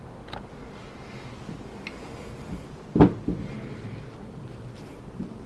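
A nylon webbing strap with a plastic side-release buckle being handled: soft rustling with a few light plastic clicks, and one louder knock about three seconds in.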